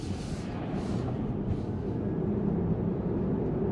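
Steady road and tyre noise heard inside the cabin of a Tesla electric car driving along, with no engine sound.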